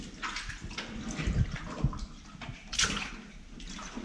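Welly boots wading through shallow water on a flooded bunker floor, a slosh and splash with each step.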